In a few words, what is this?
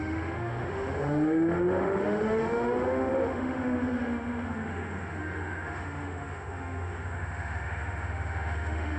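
engine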